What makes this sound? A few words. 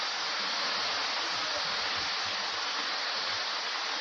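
film recording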